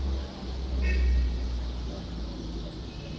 up in the tree - the same rush like at the bottom